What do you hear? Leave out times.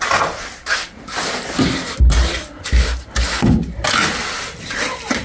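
Wet cement mortar being scraped and smoothed with a trowel on a window sill: irregular scrapes.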